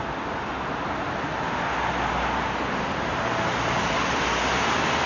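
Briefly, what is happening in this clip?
Ambient city road traffic.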